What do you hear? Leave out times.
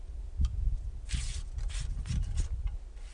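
Ramrod scraping down the barrel of a flintlock smoothbore in several strokes, ramming home a load of powder and shot, over a low rumble.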